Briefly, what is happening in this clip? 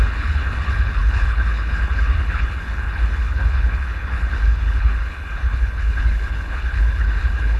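A train running past close by on the rails: a heavy, steady rumble of wheels on track with faint clicking at the rail joints and a steady high-pitched whine throughout.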